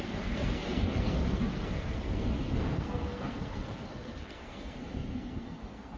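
Street traffic rumbling, with trolleybuses, cars and motor scooters going by, which fades out steadily over the last few seconds.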